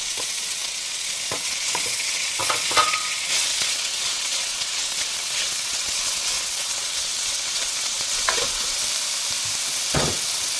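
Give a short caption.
A portable gas stove clicks alight and its burner flame runs with a low, steady rush.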